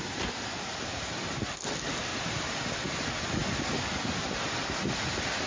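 Steady rush of a fast-flowing, white-water mountain creek, with wind buffeting the microphone.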